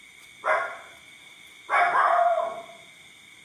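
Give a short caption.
A dog barking repeatedly, about ten barks at irregular intervals, some short and some drawn out.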